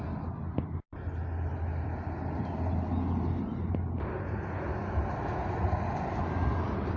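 Racing cars passing at speed on a hill-climb course, engines running hard under a steady spread of engine and tyre noise. The sound drops out completely for a moment about a second in, where the recording is cut.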